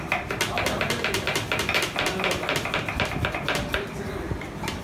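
Two kitchen knives slicing onions on wooden chopping boards: quick, overlapping clicks of the blades striking the wood, about six a second, thinning out about four seconds in.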